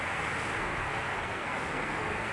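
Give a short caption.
Loud, steady hiss like static that runs without a break.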